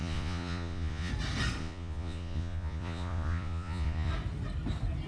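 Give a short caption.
Steady low rumble of a moving heritage railway passenger coach, heard from inside the car.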